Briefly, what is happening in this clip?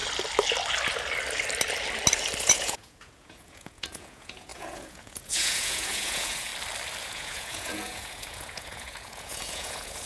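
Beaten eggs sizzling as they fry in hot oil in a cast-iron wok, with a wooden spatula scraping and turning the omelet.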